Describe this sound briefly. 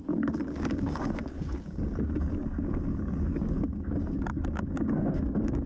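Mountain bike riding down a trail: steady rushing tyre and wind noise on the microphone.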